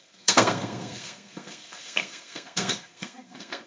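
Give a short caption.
A run of knocks and thumps from a wooden door and a backpack.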